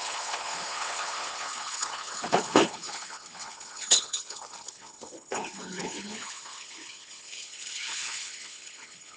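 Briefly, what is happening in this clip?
Beaten eggs sizzling in hot oil in a frying pan.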